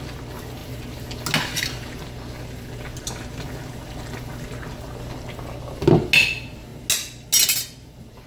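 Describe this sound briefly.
Metal spoon clinking and scraping against a stainless steel pot while stirring a curry stew, in scattered short strokes.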